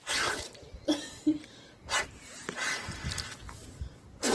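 A woman blowing hard into a cup: about six short, forceful puffs of breath, some with a grunt of voice, the loudest near the end, as she tries to blow a ping-pong ball from one water-filled cup to the next.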